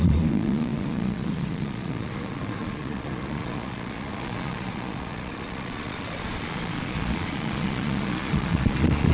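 Steady rain with road traffic on a wet city street below: an even hiss with a low hum of vehicles, and a low rumble just after the start and again near the end.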